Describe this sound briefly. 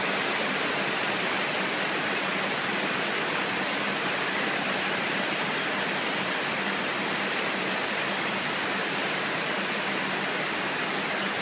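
Heavy rain pouring steadily in a sudden summer cloudburst (a "guerrilla" downpour), a dense, even hiss.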